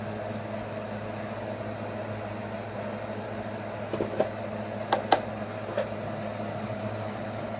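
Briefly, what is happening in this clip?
Steady low electrical hum of room noise.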